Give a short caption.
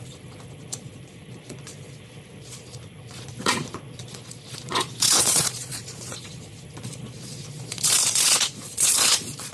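VELCRO Brand Easy Hang hook-and-loop straps being pulled apart by hand.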